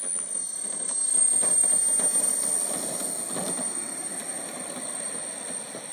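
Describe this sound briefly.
Twin model jet turbines of an RC Su-37 running at low power as the model taxis on the ground after landing: a high, steady whine over a rush of exhaust.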